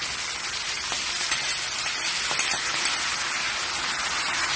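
Blue swimming crabs frying in hot oil in a wide pan: a steady sizzling hiss, with a few faint ticks.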